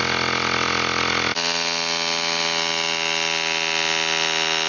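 Xiaomi 1S portable electric air compressor running as it inflates a scooter tyre, a steady, loud motor buzz. Its tone shifts abruptly about one and a half seconds in.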